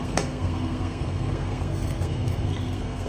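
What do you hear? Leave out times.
Steady low mechanical hum, like a room fan running, with scattered light clicks and taps over it.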